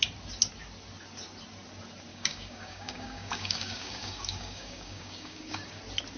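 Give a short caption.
Battered sweet potato strips deep-frying in hot oil in an aluminium wok: a steady sizzle with frequent sharp pops and crackles.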